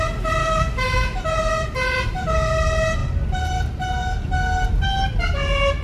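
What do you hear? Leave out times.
Basuri 'telolet' multi-trumpet horn playing tunes note by note, heard from inside the car cabin over steady road rumble.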